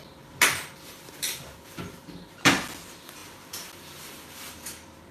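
Kitchen cookware being handled: a few sharp metal knocks and clatters at irregular intervals, the loudest about half a second in and about two and a half seconds in.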